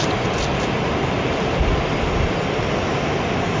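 Steady outdoor background noise with a low rumble, and a faint high chirp repeating about every two-thirds of a second.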